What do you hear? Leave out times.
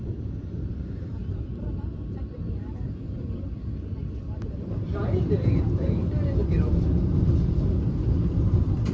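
Vande Bharat Express electric trainset running at speed, heard inside the coach.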